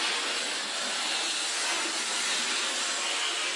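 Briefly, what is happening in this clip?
Hornby O gauge Schools Class model steam locomotive running steadily around the track under 12-volt control: a continuous whirring, rumbling noise from its motor and wheels on the rails.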